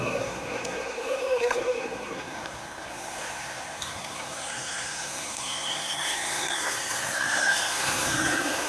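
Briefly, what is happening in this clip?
Electric ducted-fan motor of a radio-controlled MiG-29 model jet whining on landing approach.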